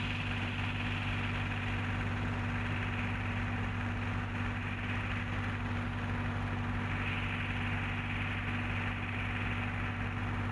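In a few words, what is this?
engine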